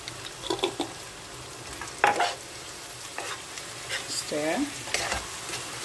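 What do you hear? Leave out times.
Onion sauce base sizzling in oil in a frying pan as a spoon stirs it, with a few clinks and scrapes of the spoon against the pan.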